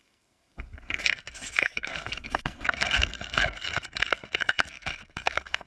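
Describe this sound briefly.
A sharp knock as the helicopter with its camera is set down on gravel.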